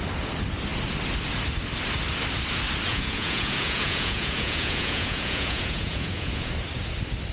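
Wind buffeting the microphone, with surf washing on a shingle beach. A broad hiss swells up about one and a half seconds in and eases off toward the end.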